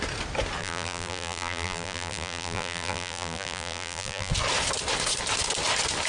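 A ridden horse's hoofbeats on a sand arena, a quick run of soft strikes that grows louder as the horse comes close about four seconds in.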